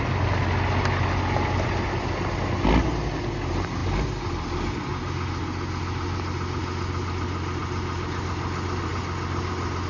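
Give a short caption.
AM General M35A2C 2½-ton 6x6 military truck's multifuel diesel engine running at low speed as the truck drives slowly, a steady low drone, with a few sharp knocks.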